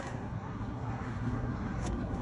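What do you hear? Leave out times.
Low rumble of a motor vehicle running, slowly growing louder, with a couple of faint clicks.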